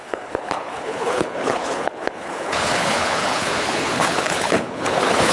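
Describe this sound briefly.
Fireworks going off: many sharp firecracker bangs at irregular intervals.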